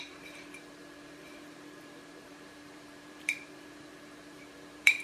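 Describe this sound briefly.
Metal spoon clinking against a ceramic plate while scooping rice: four sharp clinks.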